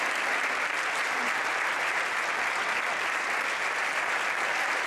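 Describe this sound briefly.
An audience applauding, a dense steady clapping that carries on unbroken.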